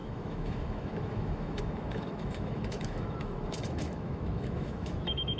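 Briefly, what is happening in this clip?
Pen-style non-contact voltage tester beeping with a high tone.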